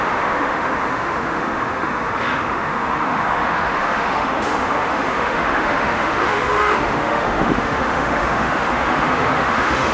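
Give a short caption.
Steady outdoor traffic noise.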